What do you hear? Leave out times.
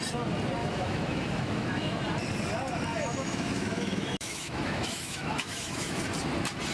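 Busy street-stall din: steady traffic and background voices, with occasional sharp clinks of a steel spatula on a flat griddle.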